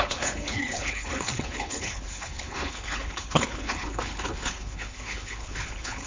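Pit bull puppy eating watery liver pasta from a large steel pot: a run of quick, irregular wet lapping and chewing clicks, with a sharper knock about halfway through.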